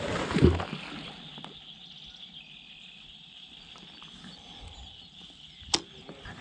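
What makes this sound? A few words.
fishing rod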